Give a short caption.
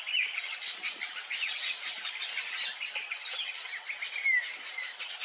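Many wild birds chirping together.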